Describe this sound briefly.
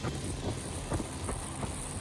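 A Yamaha UF-33 cruiser's Volvo Penta KAD43 diesel running at speed with a deep, steady drone, mixed with the rush of hull spray and wind on the microphone.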